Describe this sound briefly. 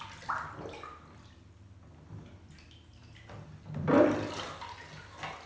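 Bathwater sloshing and splashing as a clothed person moves and rolls over in a filled bathtub. It comes in irregular bursts.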